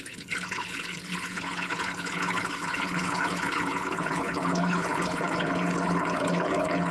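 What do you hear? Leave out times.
Water being poured into the empty steel fuel tank of a Yamaha XT500, splashing and running inside it as the tank fills for a leak test of its new welds.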